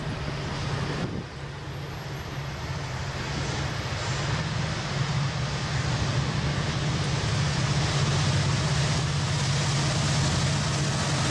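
Norfolk Southern freight train approaching and passing, led by an EMD SD60E and two GE C40-9 diesel-electric locomotives. A steady deep engine rumble grows louder over the first half as the locomotives near, then stays loud as they go by.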